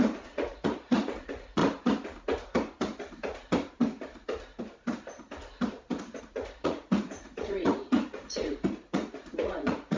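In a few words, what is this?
hand slaps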